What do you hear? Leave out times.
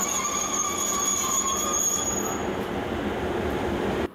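ET22 six-axle electric freight locomotive running light past the platform.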